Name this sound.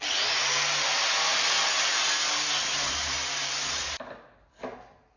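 angle grinder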